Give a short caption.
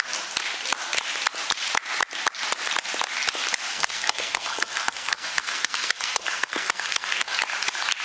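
Audience applauding.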